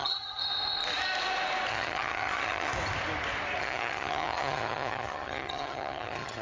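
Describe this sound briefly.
Basketball game sounds echoing in a gymnasium: a basketball bouncing on the hardwood floor, short high sneaker squeaks and indistinct voices of players and spectators.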